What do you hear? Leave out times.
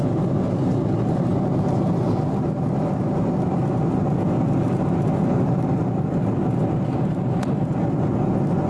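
Airliner cabin in flight: a steady, even drone of jet engine and airflow noise heard from inside the cabin, low and unchanging.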